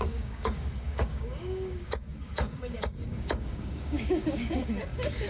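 Cleaver chopping crispy-skinned roast pork belly on a round wooden chopping block: about eight sharp knocks, several of them about half a second apart, over a steady low rumble and faint background voices.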